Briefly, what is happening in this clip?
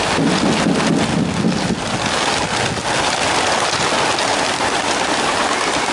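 A mass release of racing pigeons from a transporter truck's crates: the wings of the whole flock flap together in a loud, dense rushing clatter like heavy rain.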